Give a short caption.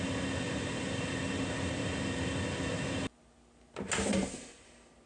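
Kitchen Academy air fryer running at 400 °F.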